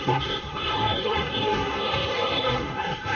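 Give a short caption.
Car horns honking from a slow convoy of passing cars.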